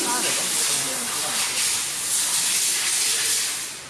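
Loud hiss that swells and fades, with faint voices underneath in the first second or so.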